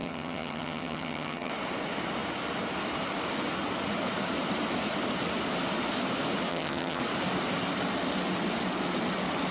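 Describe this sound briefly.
WashTec EasyWash rollover car wash running, its rotating roof and side brushes spinning as the gantry travels.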